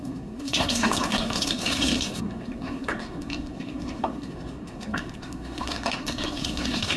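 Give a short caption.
Rustling and small metallic clicks of a metal-link wristwatch bracelet being handled and fastened, in two spells.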